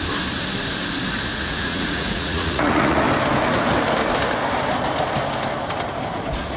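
Live-steam miniature locomotive hissing steam steadily. About two and a half seconds in, this cuts abruptly to the duller running noise of a miniature ride-on passenger train on its track.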